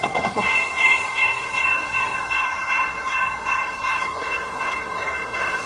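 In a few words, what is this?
locomotive bell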